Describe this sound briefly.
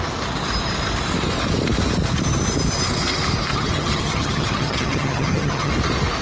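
Outdoor ambience: wind rumbling on the microphone over a steady background hum of traffic.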